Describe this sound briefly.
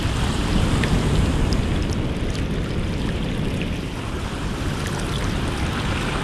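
Shallow seawater washing and trickling over sand and rock, with a few faint drips.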